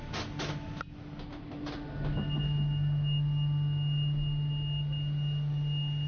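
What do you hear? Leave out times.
Cable-car gondola running through the station machinery.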